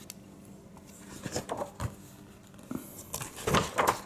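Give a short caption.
Pages of a large hardcover comic-strip book being turned by hand.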